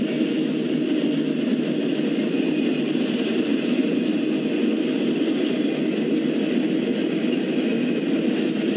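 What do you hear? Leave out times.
Double-stack intermodal freight cars rolling past: a steady rumble and rattle of wheels on rail.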